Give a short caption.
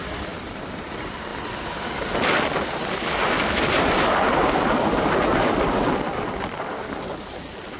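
Wind rushing over the microphone from a moving vehicle, with low road rumble beneath.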